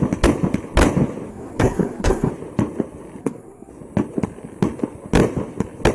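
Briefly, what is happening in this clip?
A 1.2-inch, 100-shot fireworks cake firing in rapid succession.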